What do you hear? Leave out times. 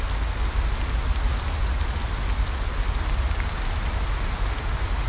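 Steady rain falling, with scattered sharp drop hits on top and a constant deep rumble underneath.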